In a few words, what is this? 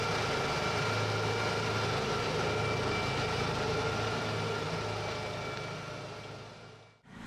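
traffic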